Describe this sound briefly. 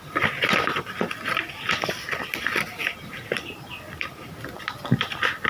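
A sheet of paper being folded and creased by hand.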